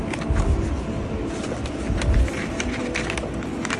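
Pages and cardstock flaps of a handmade paper journal being turned and handled: soft paper rustles with light, scattered taps and clicks.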